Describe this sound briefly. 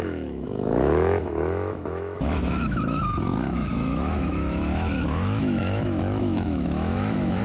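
Feuling W3 2.5-litre three-cylinder motorcycle engine revving hard while the rear tyre spins in a smoky burnout.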